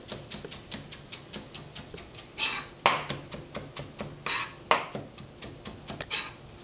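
Chef's knife finely chopping fresh parsley on a plastic cutting board: a quick, even run of chops at about four to five a second, then from about two and a half seconds in several louder, longer strokes among the chops.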